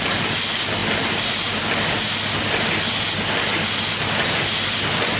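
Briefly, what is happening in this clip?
LED making machine running continuously.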